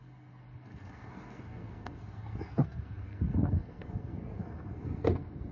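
Someone climbing out of a 2009 Saturn VUE: a couple of clicks, a rumbling shuffle around the middle, and the door shutting with a sharp knock near the end.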